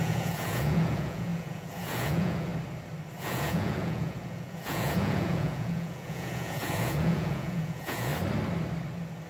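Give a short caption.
Carbureted 1989 Jeep Wrangler's 4.2-litre straight-six running, heard from just above the open two-barrel carburetor with the air cleaner off.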